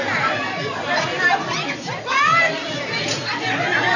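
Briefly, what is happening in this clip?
Crowd chatter: several people talking at once around a gaming table, with no single voice clear enough to make out.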